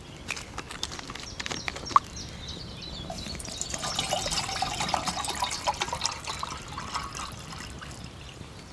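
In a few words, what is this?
water pouring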